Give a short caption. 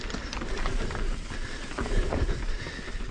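Mountain bike rolling down a rocky dirt singletrack: tyre noise over dirt and rock, with frequent knocks and rattles from the bike as it drops over rock steps and roots.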